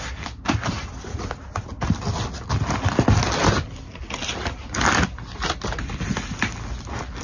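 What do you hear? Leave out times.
Cardboard shipping box being opened: packing tape slit and torn, cardboard flaps scraping and rasping.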